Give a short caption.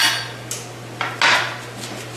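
Kitchen knife slicing through grapes held under a plastic lid, the blade knocking and scraping on the cutting board in about six short strokes.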